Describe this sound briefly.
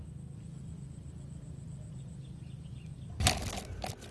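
Small birds chirping in short scattered bursts over a low steady rumble.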